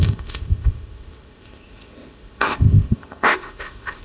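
Plastic parts of a disassembled Astra H power-folding mirror being handled on a tabletop: a few soft knocks and clicks just after the start, then a short cluster of sharper clicks and knocks between about two and a half and three and a half seconds in.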